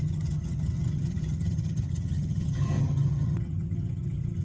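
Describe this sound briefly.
A car engine at a drag strip revving up hard.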